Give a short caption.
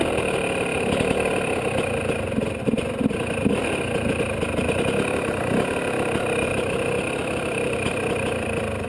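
Dirt bike engine running under load, its pitch rising and falling as the throttle opens and closes, with a few sharp knocks as the bike goes over rocks and roots.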